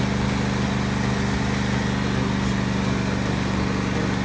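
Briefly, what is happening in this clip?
A John Deere riding lawn tractor's engine runs steadily while mowing grass.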